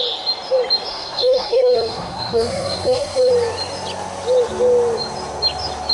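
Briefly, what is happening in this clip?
Birds calling.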